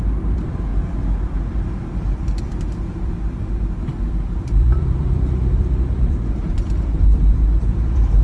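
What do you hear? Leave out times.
Steady low rumble of a car's engine and tyres heard from inside the cabin while driving slowly, swelling and easing a little.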